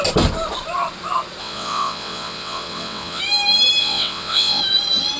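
A sharp click, then a cat meowing twice near the end in two short, high, arched calls about a second apart.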